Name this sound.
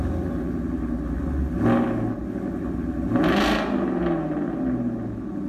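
car engine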